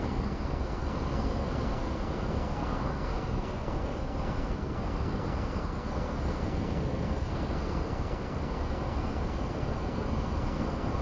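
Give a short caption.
BMW R1250 GS Adventure's boxer twin running steadily in fifth gear at highway speed under a steady rush of wind, the bike gently gaining speed from about 96 to 111 km/h.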